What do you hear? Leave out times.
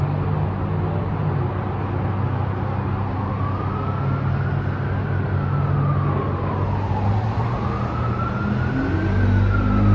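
Steady low rumble of city street traffic.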